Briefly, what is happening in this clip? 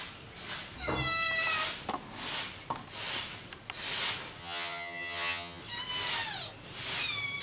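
Kittens mewing.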